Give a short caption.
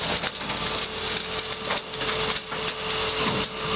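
Diesel engine of a John Deere 544J wheel loader and the car crusher running hard, with a steady hum over the engine noise and frequent metal clanks and crunches as scrap cars are pushed and lifted into the crusher.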